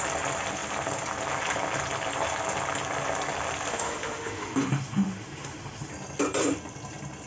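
Boneless chicken pieces sizzling in hot oil in a kadhai. About four and a half seconds in, a steel lid knocks onto the pan, knocks again a moment later, and the sizzle goes quieter and duller under the lid.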